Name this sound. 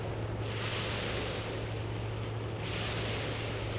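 waves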